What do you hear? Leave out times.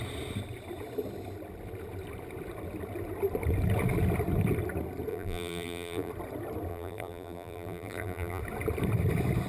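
A scuba diver's regulator breathing underwater.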